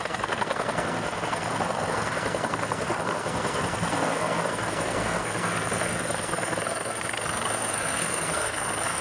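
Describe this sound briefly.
A line of military helicopters flying past low: small turbine trainer helicopters, a UH-1, an AH-1S Cobra, an AH-64D Apache and a UH-60JA Black Hawk. Their rotors beat and their turbines give a high, nearly steady whine that drifts a little in pitch as they pass.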